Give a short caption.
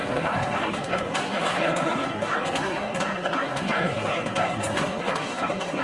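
A 0-6-0 steam locomotive dressed as Thomas the Tank Engine rolls past with a passenger coach: a steady running rumble with many clicks of wheels over rail joints.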